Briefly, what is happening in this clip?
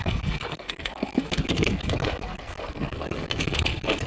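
Mountain bike riding fast down a dirt singletrack: tyres rumbling and crunching over dirt and stones, the bike rattling with many small knocks, and wind buffeting the microphone.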